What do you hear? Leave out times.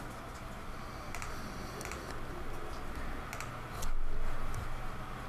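Computer mouse clicking: about six sharp single clicks, spaced irregularly, over a faint steady low hum.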